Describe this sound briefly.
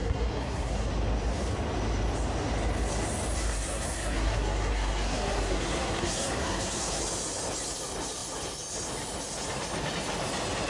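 Diesel-hauled freight train passing close by.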